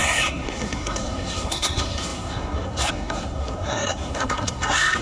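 Two short rustling, scraping bursts of handling noise, one at the start and one near the end, with faint ticks and rubbing between, as a wooden post is worked against a chain-link fence.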